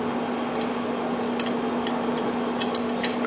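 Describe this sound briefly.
Single-pin picking of a Fraim pin-tumbler padlock: a metal pick clicks and scrapes against the pins under tension, with scattered sharp little ticks over a steady low hum.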